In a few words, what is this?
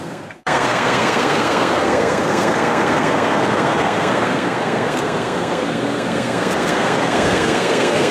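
ocean waves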